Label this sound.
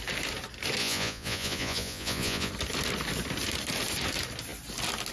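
newspaper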